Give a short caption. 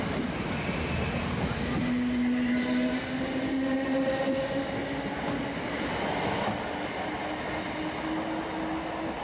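South Western Railway Class 455 electric multiple unit pulling away: a motor whine climbs steadily in pitch over the rumble and clatter of wheels on the rails.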